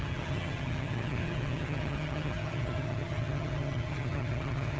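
Caterpillar 966G wheel loader's diesel engine running steadily as the machine drives along, heard inside the cab: a constant low hum with a faint steady whine above it.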